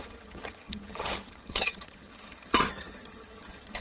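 Footsteps crunching a few times on dry leaf and bark litter, over the faint steady buzz of a fly.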